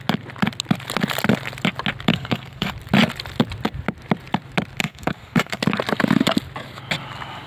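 Steel rock hammer striking and chipping into gravelly conglomerate rock, sharp taps about three a second. Around two-thirds of the way in the taps give way to a short stretch of crackly scraping and crumbling grit, then a few sparser taps.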